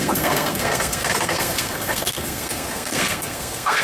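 Light clicks and rattles of metal drum-kit and mic-stand hardware being handled, with a quick run of small clicks about a second in and a few sharper knocks near the end.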